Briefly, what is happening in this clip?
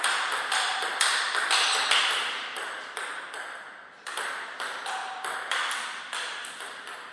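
Table tennis ball clicking back and forth off paddles and table in rallies.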